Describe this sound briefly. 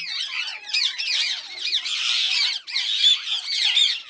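A colony of Indian ringneck parakeets squawking and screeching without pause, many high-pitched calls overlapping.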